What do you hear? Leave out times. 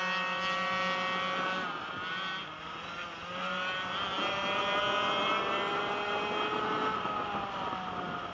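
Small two-stroke pocket-bike engine (a Blata-replica minimoto) revving high on a racing lap. Its pitch drops off into each corner and screams back up as the throttle opens, several times over.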